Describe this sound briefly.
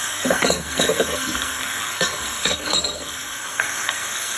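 Swiss chard leaves frying in a hot nonstick pan with a steady sizzle.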